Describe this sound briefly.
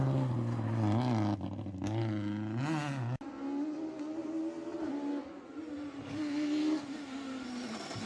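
Rally car engines taking a tight hairpin, the engine note falling as they slow into the bend and rising again as they accelerate out, several times over.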